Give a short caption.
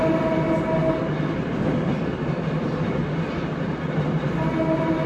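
Electric trolley car running on rail, a steady rumble heard from inside the car as it passes through a tunnel.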